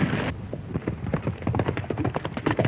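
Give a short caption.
Herd of horses galloping.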